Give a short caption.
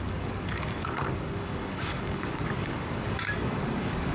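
Steady street traffic noise.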